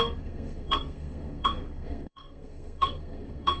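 The last piano notes die away, leaving a metronome ticking steadily about once every 0.7 seconds, roughly 85 beats a minute. There is a brief dropout about halfway through.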